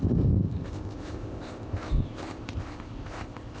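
Gloved hands pressing and brushing wood-chip mulch and soil around a newly set plant clump: a muffled rustling thump just after the start, a short knock about two seconds in, and light crackles of bark chips in between.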